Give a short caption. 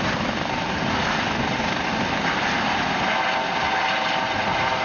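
Eurocopter AS 365 Dauphin helicopter running on the pad with rotors turning: a steady rush from its twin turboshaft engines and rotors, with a high turbine whine.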